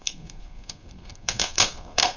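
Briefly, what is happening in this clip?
Hands working at the seal of a cardboard product box: clusters of sharp crackles and clicks.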